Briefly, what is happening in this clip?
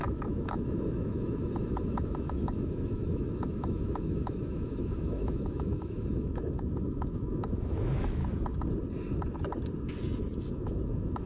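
Wind buffeting a handlebar-mounted camera's microphone on a moving mountain bike, a steady low rumble mixed with tyre noise from the paved path. Scattered light clicks and rattles from the bike run through it.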